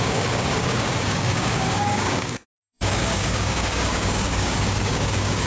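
Steady, fairly loud hiss of even noise, with no clear rhythm or pitch; it cuts out to dead silence for about half a second a little over two seconds in, then resumes.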